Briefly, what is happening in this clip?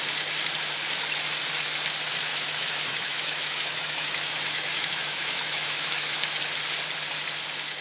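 Steady rush of a shallow creek flowing over rocks, with a steady low hum underneath.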